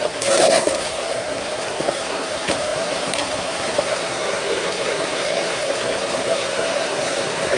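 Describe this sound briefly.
Shallow mountain stream flowing steadily over rocks.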